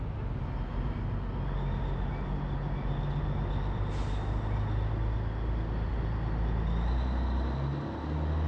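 1984 Peterbilt 362 cabover's Caterpillar diesel engine running at low speed, heard close up. There is a short hiss about halfway through, and the engine note changes near the end.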